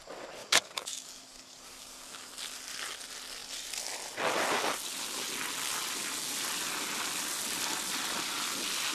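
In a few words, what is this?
hose water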